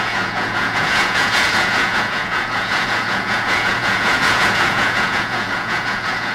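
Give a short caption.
Southern Pacific AC-11 cab-forward steam locomotive, an oil-fired 4-8-8-2 articulated, working under steam.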